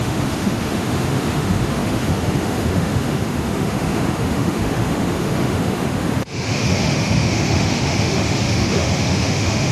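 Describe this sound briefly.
Fast, violent floodwater rushing: a steady roar of muddy torrent churning through streets and a channel.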